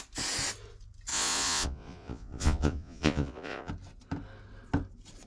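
Aerosol can of electrical contact cleaner hissing in three short sprays onto power-point wiring. Then a run of irregular small clicks and knocks as the wires and the plastic power point are handled.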